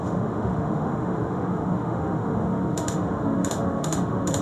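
Computer keyboard typing: a quick irregular run of key clicks in the second half, over a steady low background hum.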